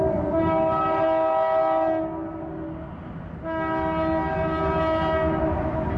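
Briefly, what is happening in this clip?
BNSF freight locomotive's air horn sounding a chord in the grade-crossing pattern: several long blasts, a short one, and a final long one.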